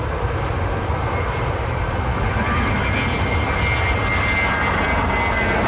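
The twin jet engines of an Airbus A320-family airliner at take-off thrust as it lifts off and climbs away. The steady rumble grows louder, and a high fan whine comes in about two and a half seconds in.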